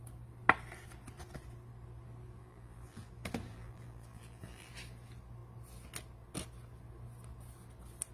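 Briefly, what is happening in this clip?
A sleeved trading card being handled and slid into a clear rigid plastic top loader: scattered light plastic clicks and scrapes.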